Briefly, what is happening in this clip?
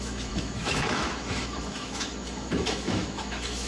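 Refrigerator door being opened and items moved inside it.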